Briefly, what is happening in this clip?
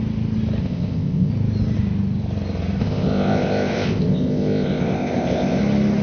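A motor vehicle engine running, with a low steady hum and a pitch that glides up and down.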